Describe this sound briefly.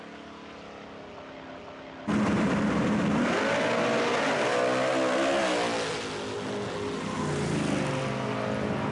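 Drag-racing cars launching hard from the line, engine pitch rising again and again as they pull through the gears. Several runs follow one another, each starting and stopping abruptly.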